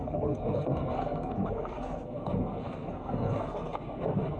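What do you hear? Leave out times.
Sea water rushing and splashing along the hull of a Stealth 457 fishing ski paddled through chop, with irregular splashes from the paddle blades.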